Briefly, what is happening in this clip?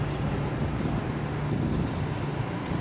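Street ambience with traffic noise: a motor vehicle's engine running with a steady low hum under a constant wash of town noise.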